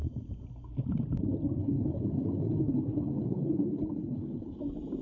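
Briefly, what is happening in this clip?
Underwater sound in an aquarium tank.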